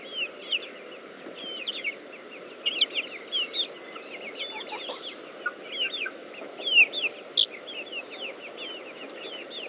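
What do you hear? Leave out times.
Young chick peeping.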